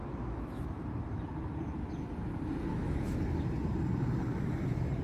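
A tram running, a steady rumble that slowly grows louder.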